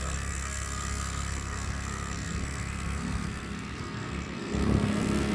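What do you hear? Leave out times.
Small motor scooter's engine running as it rides along, with wind rumbling on the microphone.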